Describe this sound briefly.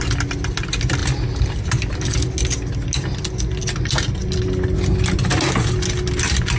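Plastic joints and panels of a Magic Square MS-02 Light of Peace transforming robot figure clicking and snapping irregularly as it is twisted and folded by hand, with a few louder snaps among many small clicks.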